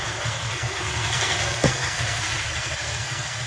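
A steady low machine hum with an even hiss, and a single sharp click about one and a half seconds in.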